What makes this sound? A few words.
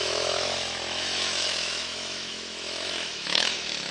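dirt bike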